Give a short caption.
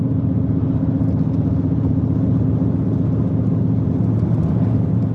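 Steady road noise heard inside a moving car's cabin: a constant low rumble from the engine and tyres on wet pavement.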